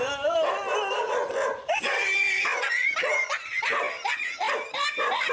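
A dog barking and yelping in a rapid string of short, wavering calls, alarm barking at a stuffed toy tiger carried toward it.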